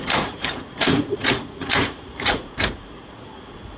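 Keys pressed on a computer keyboard: about seven separate clicks at an uneven pace, stopping about three seconds in.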